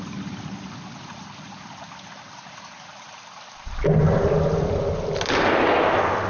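A low sound fades to near silence, then about halfway through water starts suddenly, pouring and trickling over a low hum, and grows louder about a second and a half later.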